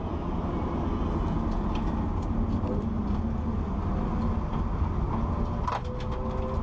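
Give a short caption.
Nissan Skyline R34 drift car's engine revving hard, its pitch climbing and dropping again and again with throttle and gear changes, heard from inside the cabin.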